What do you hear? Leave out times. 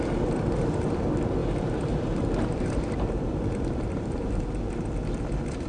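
Steady road noise from a moving car, heard inside the cabin: a continuous low rumble of tyres and engine.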